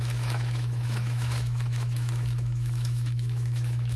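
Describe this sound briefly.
Plastic packaging crinkling and rustling continuously as it is handled and an item is pulled out of it.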